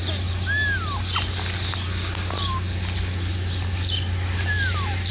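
Kittens mewing: three short, thin calls that fall in pitch, one every second or two, over a steady low hum.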